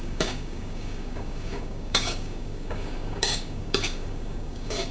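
A metal spatula stirring and scraping through a stir-fry of glass noodles, pickled mustard greens and egg in a wok, with several sharp clinks of metal on the pan over a steady low hum. The sound cuts off abruptly near the end.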